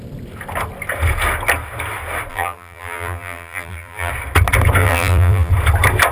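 Thumps, knocks and scrapes on a small boat's hull as a man steps aboard and tumbles backward into it, over a heavy low rumble from the boat being rocked and jostled; the knocking is loudest and thickest in the last couple of seconds.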